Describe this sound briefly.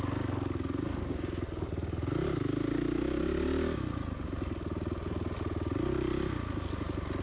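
Dirt bike engine at race pace, its pitch rising and falling again and again as the throttle is opened and closed.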